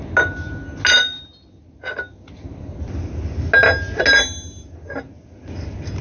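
Steel bearing covers clinking against the bearing housings of a vibro hammer gearbox as they are set in place: about six sharp, ringing metal clinks, the loudest a little after one second and around four seconds.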